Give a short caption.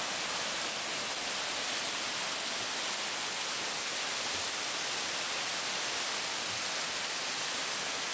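Small mountain creek rushing and cascading over rocks: a steady, even rush of water.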